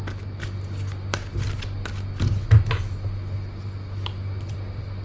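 Tarot deck being handled and shuffled, with scattered soft card clicks and a louder knock about two and a half seconds in, over a steady low hum.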